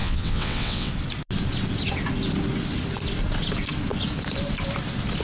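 Outdoor ambience of birds calling with short high chirps, over a steady low rumble and a few light clicks. The sound drops out for an instant about one and a half seconds in.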